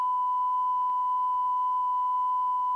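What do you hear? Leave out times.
Steady, unbroken test-card line-up tone, one high beep held at a constant pitch and level.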